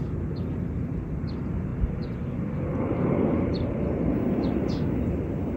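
Outdoor garden ambience: a bird gives short, high chirps about once a second over a steady low rumble that grows louder from about two and a half seconds in. The sound cuts off abruptly near the end.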